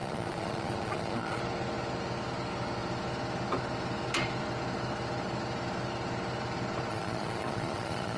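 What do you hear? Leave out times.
A steady mechanical hum made of several even tones, with a few short sharp clicks or knocks over it.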